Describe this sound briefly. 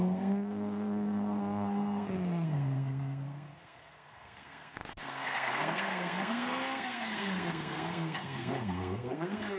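Rally cars driven flat out on special stages, one after another: the engines rev hard, their pitch climbing and falling again and again as the drivers shift and lift, with loud tyre and road noise as each car passes close by.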